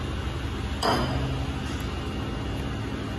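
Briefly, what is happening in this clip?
An aerosol spray can hissing at a brake caliper's pad pins.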